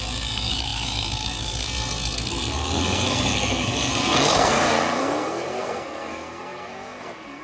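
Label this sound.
race car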